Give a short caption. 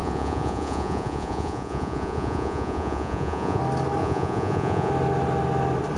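Cummins ISL9 diesel engine and drivetrain of a 2011 New Flyer XD40 bus running under way, heard from inside the cabin as a steady drone.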